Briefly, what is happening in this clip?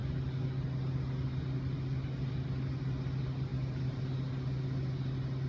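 A steady low machine hum with fainter overtones above it, over a faint high hiss.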